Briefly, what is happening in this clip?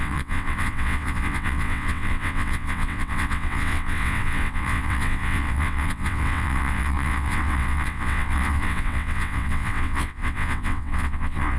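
Steady rush of wind buffeting a bike-mounted GoPro Hero's microphone, mixed with road rumble from a road bicycle rolling over asphalt.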